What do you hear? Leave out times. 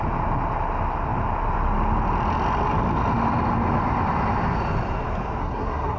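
Vehicle engine running with road noise as the rig moving the RV drives slowly.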